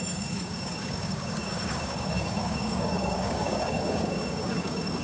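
Steady low rumble with faint, steady high-pitched tones above it, a little fuller in the middle range from about three seconds in.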